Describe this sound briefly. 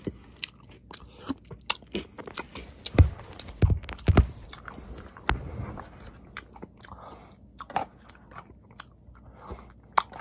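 Close-up chewing of yogurt with crunchy cereal balls, a steady run of sharp crackles and crunches.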